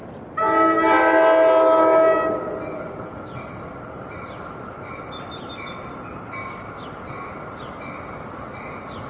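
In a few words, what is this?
train horn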